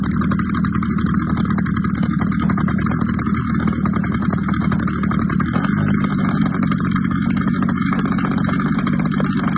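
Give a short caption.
Engine of a large RC aerobatic propeller plane running on the ground. It climbs in pitch in steps as it is throttled up.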